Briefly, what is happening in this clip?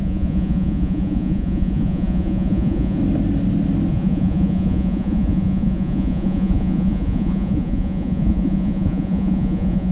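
Steady low drone of engine and airflow noise heard inside the cabin of a Boeing 767-300ER airliner as it climbs through cloud.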